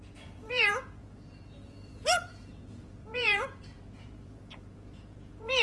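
Indian ringneck parakeet mimicking a cat's meow: four separate short meows, each with a wavering pitch.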